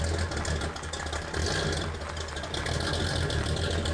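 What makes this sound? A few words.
car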